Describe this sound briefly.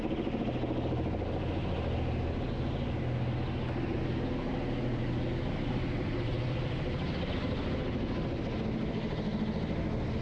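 Kamov Ka-32 helicopter flying overhead: the steady, even sound of its coaxial contra-rotating rotors and twin turboshaft engines.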